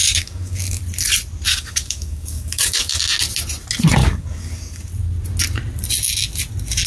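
Utility knife blade scraping and cutting around a soft, freshly cast resin piece to work it loose from foam, in short scratchy strokes, with a dull knock about halfway through.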